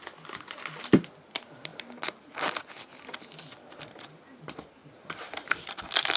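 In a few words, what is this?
foil wrapper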